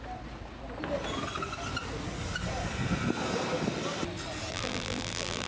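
Construction-site background noise: a steady hiss that gets louder about a second in, with faint distant voices of workers.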